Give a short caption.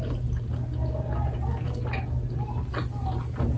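Soft, scattered chewing clicks of someone eating steamed rice cakes close to the microphone, over a steady low hum, with a pitched animal call in the background.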